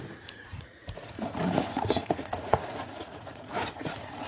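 Rustling of packaging with a run of light clicks and taps as small craft embellishments and charms are handled on a table.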